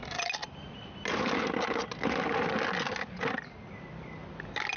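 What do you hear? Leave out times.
Plastic scoop digging and crunching into ice cubes in an ice chest, in several bursts.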